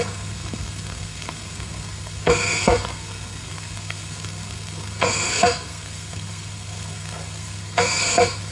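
Film score: a struck, ringing two-note figure that repeats about every three seconds at a steady, measured pace.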